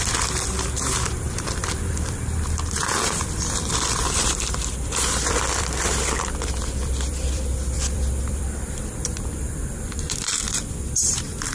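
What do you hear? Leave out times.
Plastic courier mailer and the white wrapping inside it being torn open and crinkled by hand: repeated sharp rips and rustling.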